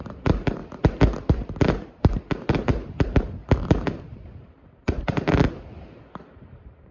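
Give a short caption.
200-shot compound fireworks battery firing, a rapid string of launch thumps and bursting cracks.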